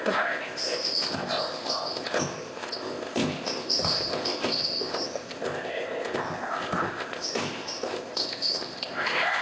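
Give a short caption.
Basketball game sounds in an indoor gym: a basketball bouncing on the hardwood court.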